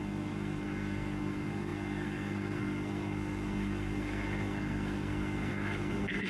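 A steady low mechanical hum, like a motor running, with faint background noise, and two short sharp clicks close together near the end.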